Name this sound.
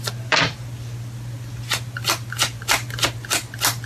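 playing cards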